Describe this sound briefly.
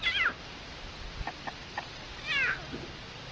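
Young lion cub mewing.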